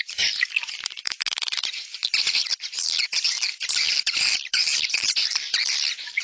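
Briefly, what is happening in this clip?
A dense chorus of swiftlet calls, many chirps and twitters overlapping.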